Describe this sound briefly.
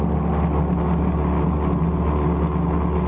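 Propane-fuelled pulsejet engine running continuously: a loud, steady drone at a fixed pitch, with aviation smoke oil being injected to make smoke.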